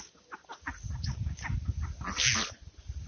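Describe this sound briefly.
Chickens clucking now and then, short scattered calls, with stretches of low rumble on the microphone.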